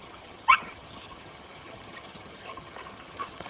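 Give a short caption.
A dog giving several sharp, short, high yelps from the brush, spread out over the stretch.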